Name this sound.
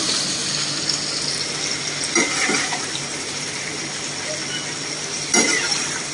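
frying oil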